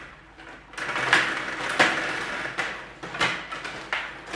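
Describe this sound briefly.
Stiga Play Off rod table hockey game in play: a steady run of sharp clicks and clacks as the metal rods are pushed, pulled and spun and the puck strikes the players and the boards.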